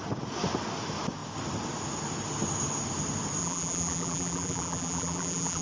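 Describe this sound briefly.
Passenger train running along the track, heard from aboard: a steady low rumble of wheels on rails.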